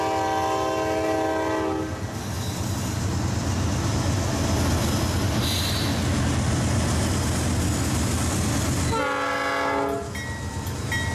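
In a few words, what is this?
locomotive horn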